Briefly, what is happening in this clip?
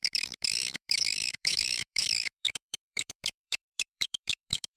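Swiftlet call recording, the kind played through loudspeakers to lure swiftlets into a nesting house.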